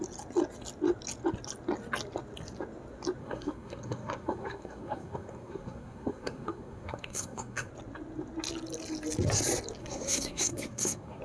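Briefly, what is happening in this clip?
Close-up eating sounds: wet chewing, crunching and lip smacks of rice, curried chicken and chili sambal with petai beans, eaten by hand, in many short irregular clicks.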